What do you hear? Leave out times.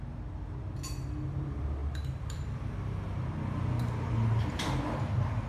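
Chopsticks and spoon clinking lightly against ceramic rice bowls during a meal: several short, scattered clinks.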